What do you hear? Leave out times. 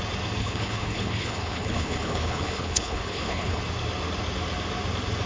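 Pillar drill press running with a steady hum as its twist drill, about 11 mm, cuts smoothly into a metal workpiece under hand feed.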